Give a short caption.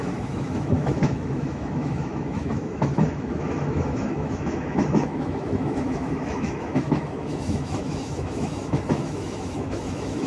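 Thai rapid train 102's passenger carriage running along the track, heard at an open carriage window.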